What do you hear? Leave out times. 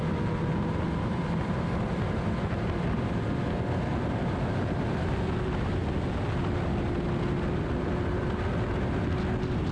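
Onboard sound of a historic single-seater racing car's engine under heavy wind and road noise.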